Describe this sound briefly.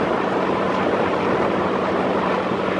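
Steady, unbroken drone of a nearby river passenger launch's diesel engine, a constant low hum with higher tones over a rushing wash of water and wind.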